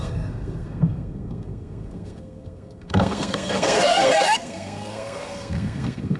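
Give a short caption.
A car driving on a gravel road, heard from inside the cabin. After a few clicks.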